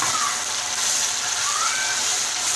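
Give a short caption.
Hilsa fish pieces frying in hot oil in a karahi, a steady sizzle, with the metal spatula scraping and knocking against the pan now and then as the pieces are turned.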